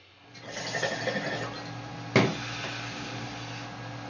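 Water bubbling in a glass bong as smoke is drawn through it, starting about half a second in, with one sharp click a little past the middle.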